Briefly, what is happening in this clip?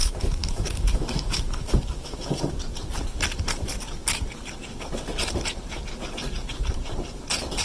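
Guinea pig chewing and biting watermelon: faint, irregular wet clicks of its teeth on the fruit.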